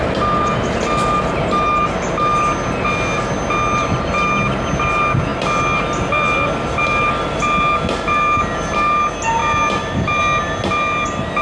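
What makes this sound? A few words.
backup alarm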